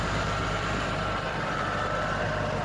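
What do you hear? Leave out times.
1976 Kenworth K100 cab-over truck's diesel engine idling steadily.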